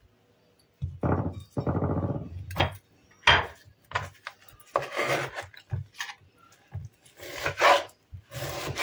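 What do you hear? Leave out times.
Kitchen knife slicing raw chicken breast on a wooden cutting board.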